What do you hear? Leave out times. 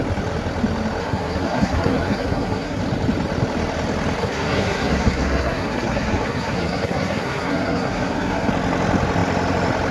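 Car engine running and tyre and road noise as the car drives along, heard from inside the car: a steady low rumble that eases off briefly a few times.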